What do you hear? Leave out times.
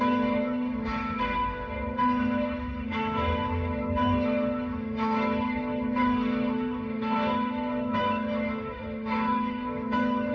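Church bells ringing in full plenum, all swinging together, their strikes overlapping in a steady, uneven cascade over a sustained ringing hum.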